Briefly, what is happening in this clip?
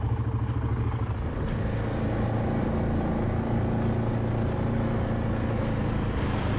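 Yamaha Grizzly 700 ATV's single-cylinder four-stroke engine running steadily as the quad rides along the trail, with rolling noise from the ground under it.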